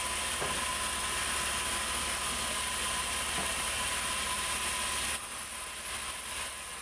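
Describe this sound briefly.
Sawmill saw running steadily, with a constant whine and a loud hiss as the blade cuts through heavy ulin (Bornean ironwood) timber.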